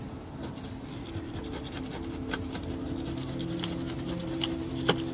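A hand-held scouring pad scrubs the winch's deck mounting plate in quick rubbing strokes, clearing old silicone sealant. It makes a continuous scratchy rasp, with a few sharper clicks in the second half.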